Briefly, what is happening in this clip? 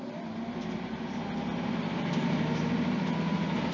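Scania DC9 five-cylinder diesel of a Scania OmniCity bus pulling away and accelerating, with ZF automatic gearbox.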